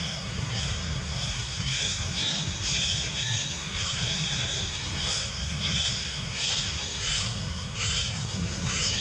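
Repeated high chirping, about two short arched chirps a second, kept up steadily, over a low steady rumble.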